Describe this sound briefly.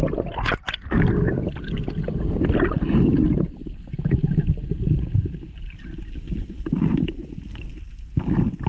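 Underwater water movement heard through a diver's camera housing: uneven gurgling and bubbling surges with short knocks.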